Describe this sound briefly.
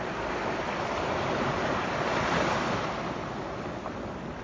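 Pacific surf washing into a small sandy, rocky cove.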